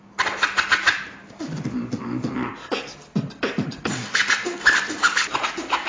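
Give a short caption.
Beatbox 'scratch' made with the mouth, copying a DJ's record scratch: runs of fast clicks and swishing sweeps, tried several times with short breaks between them.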